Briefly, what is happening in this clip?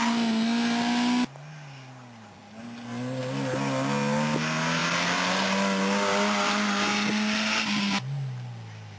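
Rally cars at full throttle on a gravel stage, one after another: each engine revs up, drops back at a gear change and climbs again as the car goes past.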